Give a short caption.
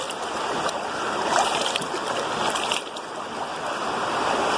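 Water of a shallow rocky stream rushing and babbling around the body of someone sitting in it, with small cascades over rocks. The sound is a steady flow noise.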